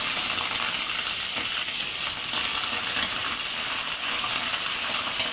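Raw chicken pieces sizzling in hot ghee in a steel pot as they are added, a steady dense hiss with fine crackling.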